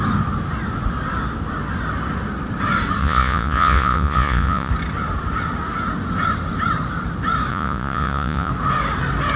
Summit Street, Trinity College - Main Quad: Crows
Recording of crows, they come out to the main quad routinely around 4pm.
10 January 2022, 04:30